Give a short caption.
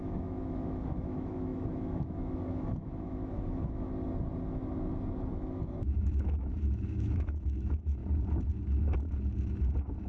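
A bass boat's outboard motor running steadily under way.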